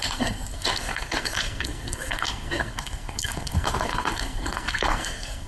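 Soft close-up chewing of a crunchy chocolate-coated cookie snack (Meiji Takenoko no Sato, White & Cocoa), a scatter of small crunches and crackles.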